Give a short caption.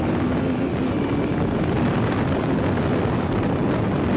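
KTM RC 125's single-cylinder engine accelerating hard.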